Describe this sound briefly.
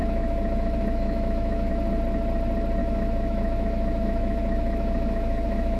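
Mercedes-Benz Citaro O530G articulated bus's OM457hLA straight-six diesel idling steadily, heard from inside the passenger cabin. A steady low rumble with a constant tone above it, unchanging throughout.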